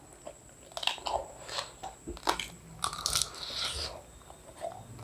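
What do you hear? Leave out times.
Close-up eating sounds of a man biting and chewing pieces of rohu fish curry with rice by hand: scattered soft crunches and clicks.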